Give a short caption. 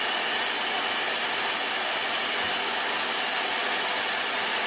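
Corded electric drill running steadily, spinning an engine valve clamped in its keyed chuck while sandpaper is held against it to scour carbon off the valve.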